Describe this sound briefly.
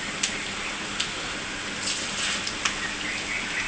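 Masoor dal pakoras deep-frying in hot oil in a kadai: a steady sizzle with scattered sharp pops and crackles.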